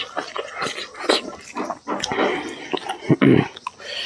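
Close-miked eating: a man chewing and smacking a mouthful of buffalo innards curry and rice in short irregular wet sounds, with one loud mouth sound about three and a half seconds in, followed by a steady hiss for about a second near the end.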